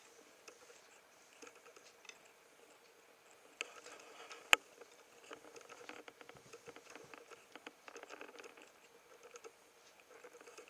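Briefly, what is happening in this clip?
Newborn Norwegian Forest kittens suckling at their mother: a faint, irregular patter of small wet clicks and smacks.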